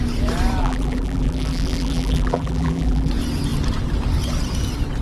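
Steady low hum, like a distant engine, under wind on the microphone, with a faint short rising chirp about half a second in and a small click about halfway through.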